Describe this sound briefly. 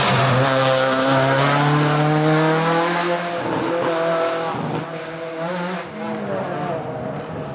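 Rally car engine revving hard and backing off again and again as the car weaves through a cone slalom.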